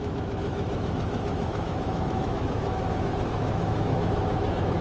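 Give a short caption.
Diesel locomotive engine running steadily as the Pakistan Express is taken through floodwater on the track, slowly getting a little louder.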